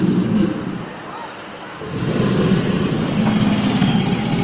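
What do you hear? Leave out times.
Chorus of American alligators bellowing: deep, overlapping rumbling calls.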